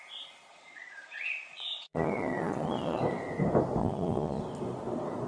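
A common chaffinch sings short phrases of gliding notes. About one and a half seconds in, after a brief dropout, thunder cuts in abruptly as a loud, deep, continuous rumble, with a stronger roll a little before the end. Faint bird notes go on over it.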